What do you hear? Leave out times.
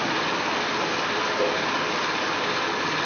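Coffee disc pulper running steadily, its rotating discs and belt drive from an electric motor working coffee cherries and water through: a loud, continuous mechanical noise with a light rattle.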